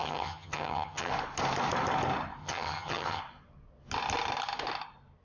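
Wooden rolling pin beating raw pork belly on a wooden chopping block, in about five bursts of rapid blows with short pauses between. The meat is being pounded to tenderise it.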